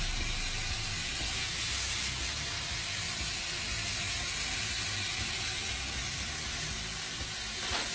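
Steady loud hissing noise over a low rumble.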